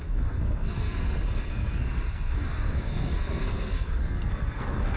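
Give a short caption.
Mountain bike ridden down a dirt flow trail, heard from a helmet or chest-mounted action camera. Wind buffets the microphone over a steady rumble of tyres and bike, with short knocks and rattles throughout.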